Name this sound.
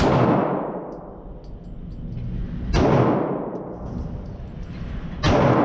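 pistol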